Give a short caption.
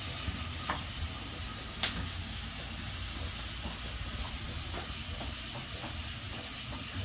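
Chopped onion frying in oil in a non-stick frying pan: a steady sizzle, stirred with a spatula, with a few light scrapes and taps.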